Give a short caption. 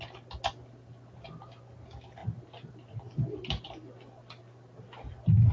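Typing on a computer keyboard: scattered light keystrokes.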